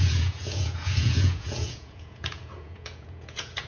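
Plastic scraper tool rubbing firmly back and forth over transfer tape on a vinyl sheet to burnish it down, in strokes lasting about two seconds. This is followed by quieter crackling ticks as the sheet is handled and its backing liner starts to lift.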